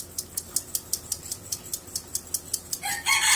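A rooster crowing, starting about two and a half seconds in, the loudest sound here. Under it is a steady, fast, high ticking, about four ticks a second.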